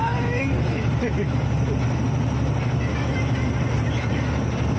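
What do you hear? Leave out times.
Tata truck's diesel engine running steadily while driving, heard from inside the cab as a constant low drone.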